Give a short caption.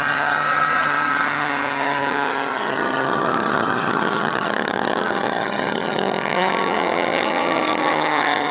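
The large-scale RC biplane's GP-123 gas engine and propeller running in flight.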